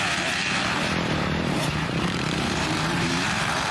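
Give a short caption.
Several motocross bikes running on the track together, their engines revving up and down with constantly shifting pitch.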